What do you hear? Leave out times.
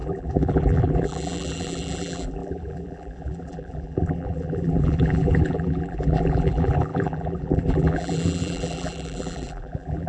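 Scuba diver breathing through a regulator underwater.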